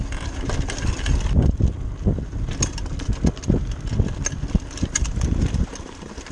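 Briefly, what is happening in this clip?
Giant Talon 3 29er hardtail mountain bike clattering over rough trail, a dense run of rattles and clicks from the bike.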